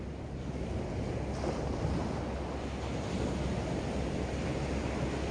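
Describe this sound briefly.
Small waves breaking and washing up a sandy beach.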